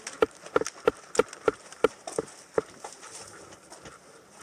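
Running footsteps on gravel and grass, about three steps a second, that stop about three seconds in, over a steady high hiss.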